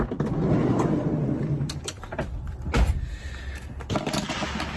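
Rustling handling noise with several sharp clicks and knocks, the loudest a heavy thump about three seconds in.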